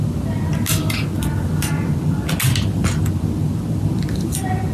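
A handful of sharp clicks and crackles from craft materials being handled, the loudest about a second in and again past halfway, over a steady low hum.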